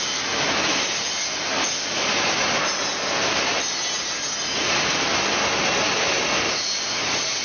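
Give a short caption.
Tymi Octans-126T thermal laminator running, feeding sheets through its conveyor and rollers: a steady mechanical rattle and hiss, full of quick irregular clicks.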